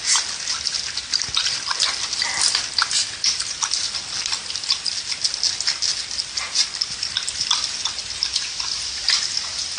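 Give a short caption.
Nine-day-old puppies suckling at their mother's teats: a faint, irregular scatter of small wet smacking and clicking sounds over a steady high hiss.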